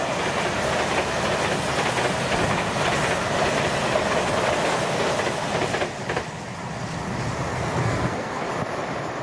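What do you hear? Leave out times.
Long freight train of empty flat wagons behind an SŽ class 541 electric locomotive rolling past: a steady rumble of wheels on the rails with repeated clicks from the rail joints.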